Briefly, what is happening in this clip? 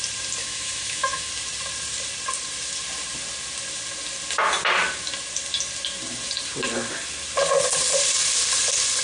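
Chopped garlic sizzling in hot vegetable oil in a non-stick pot.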